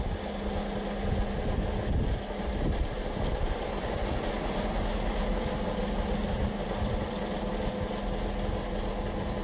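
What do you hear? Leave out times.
A 2008 Kobelco SK485 excavator's diesel engine idling steadily.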